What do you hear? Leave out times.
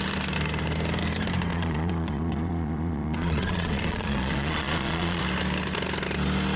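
A Predator portable generator's engine runs steadily under load while a corded electric power tool chips and cuts into the concrete footer.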